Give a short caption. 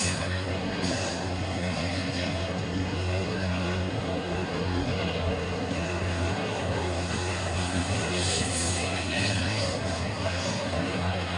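Intermodal freight train cars, double-stack containers and trailers on flatcars, rolling steadily past on the rails.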